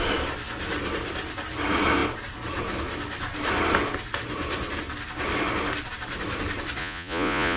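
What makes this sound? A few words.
shaving brush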